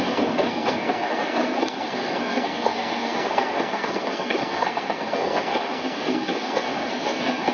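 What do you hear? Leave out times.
EMD diesel locomotive hauling a passenger train past at speed.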